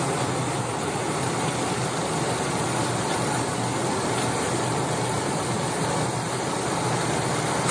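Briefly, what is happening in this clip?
Steady vehicle noise heard from inside a moving car's cabin: a constant low engine hum with road and tyre rush.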